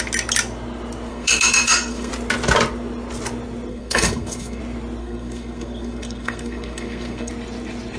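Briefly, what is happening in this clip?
A metal fork beating an egg for an egg wash in a glass measuring cup.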